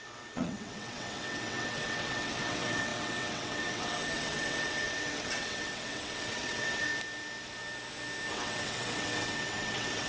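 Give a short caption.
5-axis CNC router's HSD spindle running at a steady high whine while its cutter carves a 3D head, with a continuous hiss of cutting.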